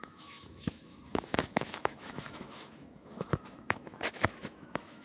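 Graphite pencil drawing on a sheet of paper: light, irregular scratches and clicks as the strokes are made, bunched around one and a half seconds in and again about three and a half to four and a half seconds in.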